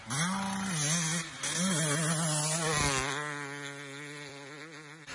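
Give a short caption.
Dirt bike engines revving up and dropping off again and again, the pitch rising and falling with the throttle, in several short clips that cut abruptly from one to the next.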